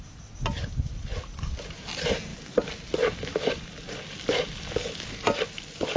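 Wooden spatula scraping and stirring prawns and garlic in a metal wok, the food sizzling as it fries. Irregular scrape strokes start about half a second in and repeat every half second or so.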